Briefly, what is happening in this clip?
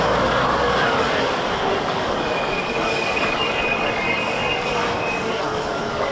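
City street sound of passers-by talking and traffic, with a Metrolink T68 tram approaching the stop.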